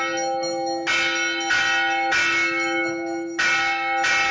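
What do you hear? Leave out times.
Temple bell struck over and over in a steady rhythm of groups of two or three strikes, its tone ringing on between strokes.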